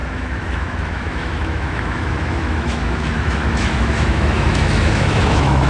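Road traffic on a wet street: a motor vehicle approaching, its noise growing steadily louder toward the end, over a constant low rumble.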